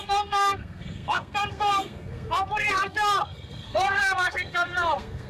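A man shouting loudly through a handheld megaphone in short, clipped phrases with brief pauses between them.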